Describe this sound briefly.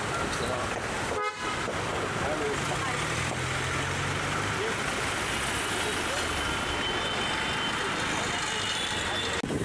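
Busy street traffic with vehicle horns tooting and people talking over the steady noise of engines.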